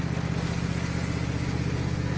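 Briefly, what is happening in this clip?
John Deere riding lawn tractor's engine running steadily.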